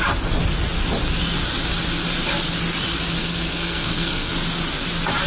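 Chopped vegetables, butter and minced garlic sizzling steadily on a Blackstone flat-top griddle, with a metal scraper and spatula scraping the steel surface in a few short strokes near the start and again near the end.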